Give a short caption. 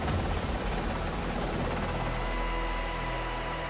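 Helicopter rotor and engine noise: a steady, dense rushing with a low rumble and a faint steady whine.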